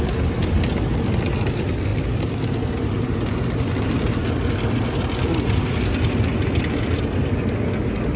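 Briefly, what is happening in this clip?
MacNeil soft-touch tunnel car wash at work, heard from inside the car's cabin: water spray washing over the windshield and body over a steady low rumble.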